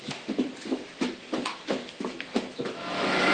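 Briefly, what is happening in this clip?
A New Holland tractor's diesel engine running loudly under load.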